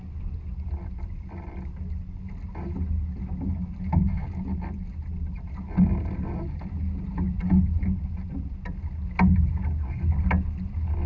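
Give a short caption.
A Challenger trimaran sailing through chop.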